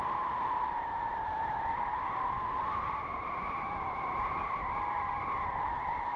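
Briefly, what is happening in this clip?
Strong wind rushing over an action camera's microphone in flight under a tandem paraglider.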